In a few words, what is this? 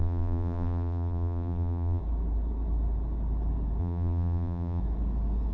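car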